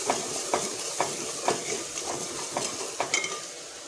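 An onion-and-spice masala frying in oil in a degchi, sizzling steadily, while a metal ladle scrapes and knocks against the pot about twice a second as it is stirred. This is the bhuna stage, the masala being fried through before water goes in. The stirring stops about three and a half seconds in, and the frying goes on more quietly.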